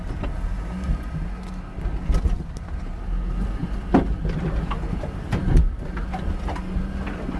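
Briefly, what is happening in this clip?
Fiat Panda 4x4 engine running steadily at low revs, heard from inside the cabin as the car crawls over a rough dirt off-road track. Several sharp clunks from the body and suspension over the bumps.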